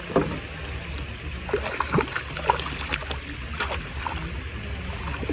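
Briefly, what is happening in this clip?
A hooked fish thrashing and splashing at the surface close to the bank as it is played in on rod and line: a run of irregular splashes.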